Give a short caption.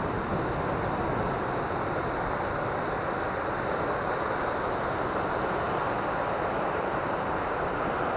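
Surf washing over shoreline rocks in a steady rush, with wind buffeting the microphone.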